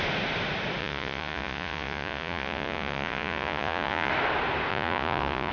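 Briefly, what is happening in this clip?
Airbus A330-300's General Electric CF6-80E1 turbofans at takeoff thrust as the jet rolls past, lifts off and climbs away.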